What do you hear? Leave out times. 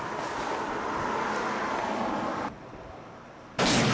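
Airsoft rifle firing short bursts of rapid automatic shots, three volleys.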